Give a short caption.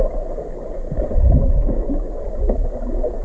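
Muffled underwater sound through a camera.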